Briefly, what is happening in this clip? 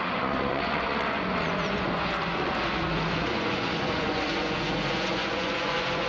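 Tupolev Tu-95 'Bear' four-engined turboprop flying overhead, a loud, steady, multi-toned propeller drone.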